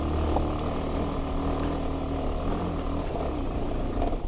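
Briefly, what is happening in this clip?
Motorcycle engine running steadily at low revs while the bike is ridden slowly over a rough dirt track.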